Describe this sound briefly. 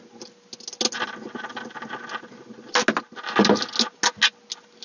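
Hand-work on a plastic RC car chassis: a hex driver and a plastic air dam clicking and knocking against it as the part is held in place and screwed on. The clicks come irregularly.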